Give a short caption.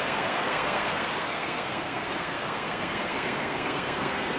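Ocean surf: waves breaking and washing up the shore in a continuous rush that swells and eases.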